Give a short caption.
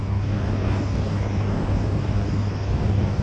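Jabiru J160 light aircraft in level flight: its four-cylinder Jabiru engine and propeller drone at a steady, unchanging pitch, with heavy wind rush over the externally mounted microphone.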